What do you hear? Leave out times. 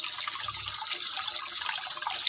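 Water running and trickling steadily into a fish tank, an even splashing hiss.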